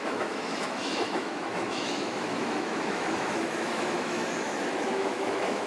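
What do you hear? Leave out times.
JNR 103-series electric commuter train accelerating, its motor whine rising in pitch, over steady running noise with a few short clanks from the wheels on rail joints.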